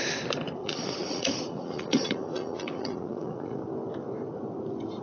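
A handful of sharp metallic clicks and knocks from parts being fitted as the front wheel goes back onto the electric motorcycle's fork, the loudest about a second in, with a brief rustle at the start.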